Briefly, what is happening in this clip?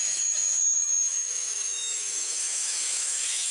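Double-stack container well cars of an intermodal freight train rolling past, their steel wheels squealing against the rails in shifting high-pitched tones over the steady noise of the passing cars.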